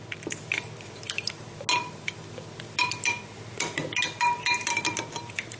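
Small plastic toy figurines being scrubbed in a bowl of water, clicking and knocking against the metal bowl over and over; the harder knocks make the bowl ring briefly. The knocks come thicker and louder in the second half.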